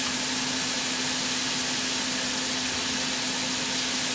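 Steady kitchen hum around a lit gas stove: a constant low drone under an even hiss, with no breaks or sharp sounds.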